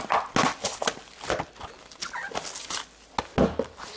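Trading cards and their packaging handled on a table: irregular clicks and rustles, with sharper knocks about a half, one and a half and three and a half seconds in.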